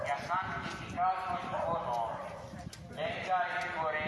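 A voice reciting a prayer in Italian, in broken phrases, over a walking crowd's steady murmur and shuffle. The voice sounds thin, with little low end, as if heard through a loudspeaker.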